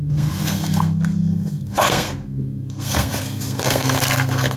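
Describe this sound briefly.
Cardboard Raffaello candy box with a clear plastic window being handled and turned, its card and plastic crinkling and scraping under the fingers.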